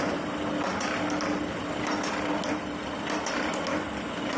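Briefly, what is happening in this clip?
Automatic dog leg hook making machine running, its steel wire-bending and cutting dies clacking in a fast, regular rhythm over a steady motor hum.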